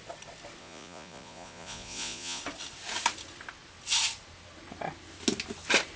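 Salt poured from the spout of a round salt canister into a measuring spoon, heard as short hisses, the clearest about four seconds in. A few small clicks and knocks of kitchen items follow near the end.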